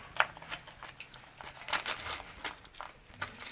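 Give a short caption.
A kitten and a cat crunching dry kibble from a paper plate.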